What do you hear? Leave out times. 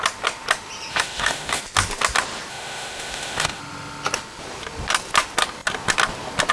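Rapid, irregular clicking and tapping in clusters, like typing.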